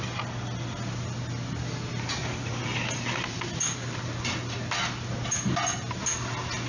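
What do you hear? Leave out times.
Dishes and cutlery clinking and clattering in a buffet restaurant: many short, sharp clinks at irregular intervals over a steady low hum.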